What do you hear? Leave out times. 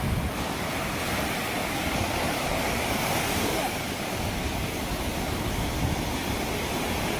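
Sea surf breaking and washing up the beach in a steady, swelling rush. Wind buffets the microphone.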